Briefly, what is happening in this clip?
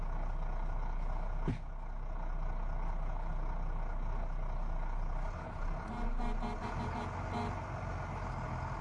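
A full-size truck engine runs steadily.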